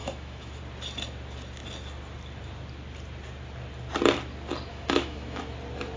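Crunching a piece of dry, uncooked instant noodle block: a few light crackles as it is broken off, then loud crunches about four seconds in and again a second later. A steady low hum sits under it all.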